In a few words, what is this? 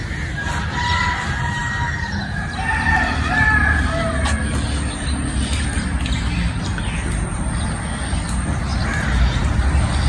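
crow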